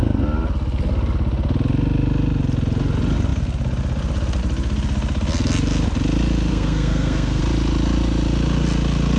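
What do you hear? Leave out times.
Dirt bike engine running under load on a trail, its revs rising and falling again and again as the throttle is opened and closed.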